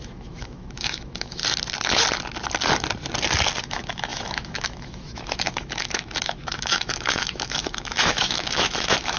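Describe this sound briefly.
Plastic trading-card pack wrappers crinkling and tearing open in the hands, in irregular bursts with short pauses between them.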